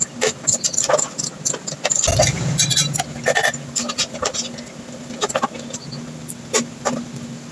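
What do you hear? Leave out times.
A pot of water boiling, with irregular small pops and clicks from the bubbling.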